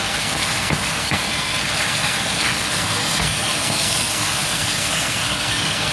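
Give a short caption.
Pork ribs, corn and bell pepper sizzling steadily in a nonstick wok as they are stir-fried, with irregular clicks and scrapes of the spatula against the pan.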